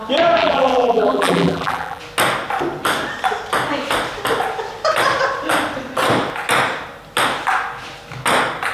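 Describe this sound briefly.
Pool balls clacking on a pool table.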